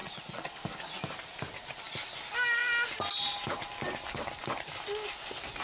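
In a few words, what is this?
stirring stick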